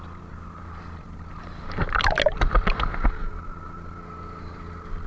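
Seawater splashing and gurgling around a camera held at the surface, with a cluster of loud splashes about one and a half to three seconds in, over the steady low hum of a fishing boat's engine.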